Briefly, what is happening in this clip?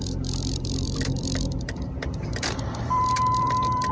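A car engine and cabin noise heard from inside the car, with frequent small clicks and jingles.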